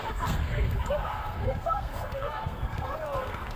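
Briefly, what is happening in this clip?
Children's voices calling and shouting across a football pitch, too distant to make out, over a steady low rumble.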